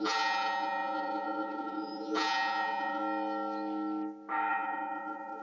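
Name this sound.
church bell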